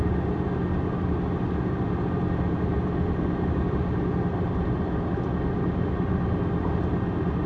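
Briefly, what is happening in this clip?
Iveco Tector 6 six-cylinder diesel of an Iveco Midirider bus with a ZF Ecomat automatic gearbox, running steadily. The uploader says this bus did not sound healthy, with a metal rattle.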